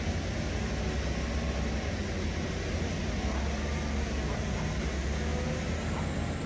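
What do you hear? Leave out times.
Toyota forklift's engine running steadily with an even low rumble while it maneuvers a load.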